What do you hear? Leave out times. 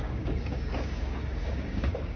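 Livestock truck's engine idling, a steady low rumble, with scattered knocks and clatter over it.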